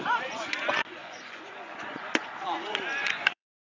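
Scattered voices of players and spectators calling out at a baseball field, with two sharp knocks in the second half. The sound cuts off suddenly about three and a half seconds in.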